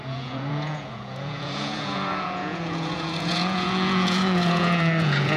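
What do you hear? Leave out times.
Race car engine revving hard on a dirt track as the car comes out of a bend and accelerates toward the listener.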